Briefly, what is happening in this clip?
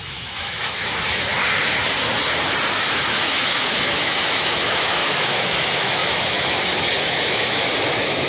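Turbojet engines of the Frecce Tricolori's Aermacchi MB-339 jet trainers taking off and passing in formation.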